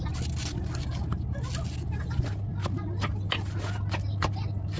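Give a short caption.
Stainless steel kitchen knife knocking on a wooden cutting board while cutting and scoring a peeled mango.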